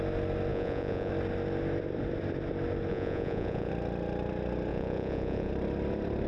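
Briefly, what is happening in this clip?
Sodi go-kart engine running hard, heard from onboard the kart. Its pitch climbs slowly along the straights and falls back quickly a few times, as the driver lifts off for corners, before climbing again.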